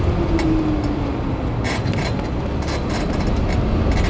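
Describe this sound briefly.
Small open vehicle driving through a rock tunnel: a steady low rumble of motor and tyres with frequent rattling clicks, echoing off the tunnel walls.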